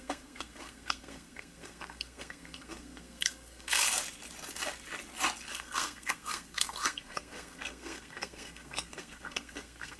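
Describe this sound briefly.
Bites and chewing of crispy breaded fried shrimp. Crunching comes in several runs of sharp crackles, with quieter chewing between them.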